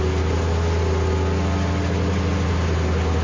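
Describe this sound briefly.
A machine engine running steadily with a deep, even hum.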